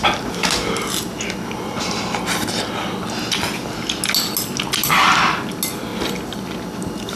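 Noodles being eaten with chopsticks from a ceramic bowl: scattered light clicks of the chopsticks against the bowl, with a short breathy sound about five seconds in.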